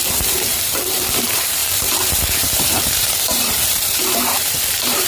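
Chopped onion frying in hot oil with mustard seeds in a pan, a steady sizzle, while it is stirred with a spatula that scrapes and clicks against the pan.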